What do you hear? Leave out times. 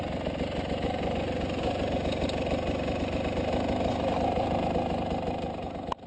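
Beta 300 two-stroke enduro bike engine coming off the throttle.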